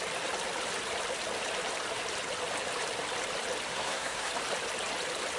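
Small rocky brook running steadily, a constant even wash of flowing water over stones.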